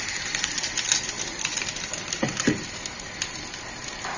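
Onion uttapam sizzling faintly on a hot griddle, with small crackles, and a couple of soft knocks about two seconds in as a glass lid is set over the pan; afterwards the sizzle goes on quieter and steadier under the lid.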